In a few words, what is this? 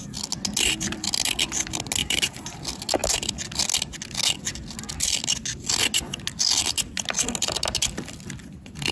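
knife scraping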